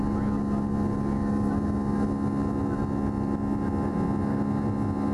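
Boeing 757-200's Pratt & Whitney PW2037 turbofan heard from the cabin over the wing during climb-out at high thrust: a steady buzzsaw drone, a stack of steady tones over a rumble, from the fan blade tips running supersonic.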